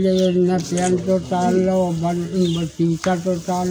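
A man's voice talking, with a steady hiss of recording noise under it.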